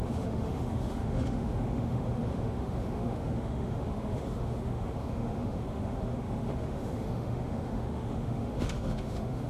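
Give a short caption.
Vehicle driving steadily on a paved road, heard from inside the cabin: a constant low rumble of engine and tyre noise, with a few faint ticks.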